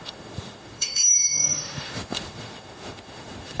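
Metal clink as a dividing head's steel index crank handle is worked off its shaft: one sharp strike about a second in that rings like a small bell for about half a second, with faint handling sounds around it.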